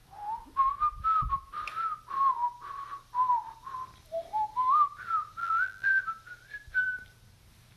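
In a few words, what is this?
human whistling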